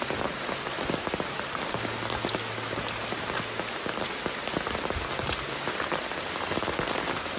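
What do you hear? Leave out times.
Steady rain falling on leaves and a muddy forest path, with many individual raindrops ticking sharply close by.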